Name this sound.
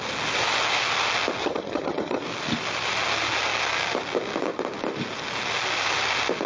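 fireworks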